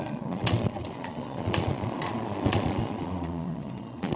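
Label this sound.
motorcycle engine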